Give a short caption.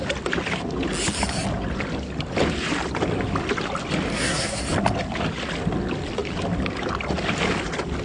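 Water rushing and lapping against a moving fishing kayak's hull.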